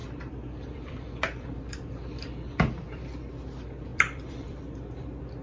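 Eating sounds while chewing and handling a taco: four sharp smacks and clicks about a second and a half apart, the third the loudest, over a low steady hum.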